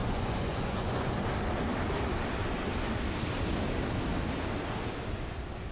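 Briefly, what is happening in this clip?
Sea surf breaking and washing up the beach, with wind buffeting the microphone.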